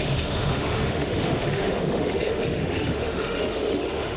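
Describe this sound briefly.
Heritage passenger train of green carriages rolling past and pulling away.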